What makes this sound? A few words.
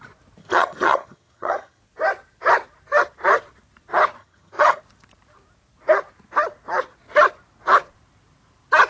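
dog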